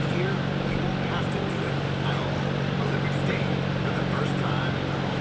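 Indoor arena background: a steady low hum with a faint murmur of distant voices.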